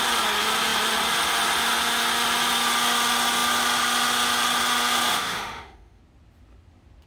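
Personal bullet-style blender, pressed down to run, blending mango chunks and almond milk into a shake. The motor starts at once, runs steadily for about six seconds and then stops and winds down.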